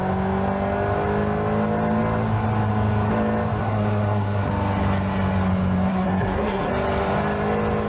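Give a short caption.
Caterham Seven race car's engine, heard from on board, accelerating hard out of a slow corner.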